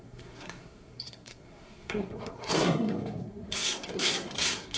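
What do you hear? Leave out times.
Socket ratchet turning the cylinder head mounting screws of a small engine, its pawl clicking on each back-swing.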